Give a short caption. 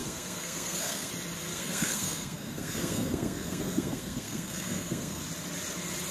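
Electric skateboard rolling over rough asphalt: a steady rumble from the wheels, with wind buffeting the microphone in gusts.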